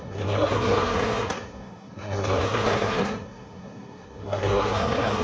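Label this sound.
sewing machine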